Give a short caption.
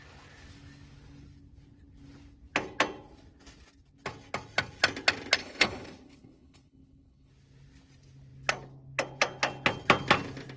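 Hammer striking a wooden block held against a sawmill engine's centrifugal clutch, knocking the clutch onto the crankshaft.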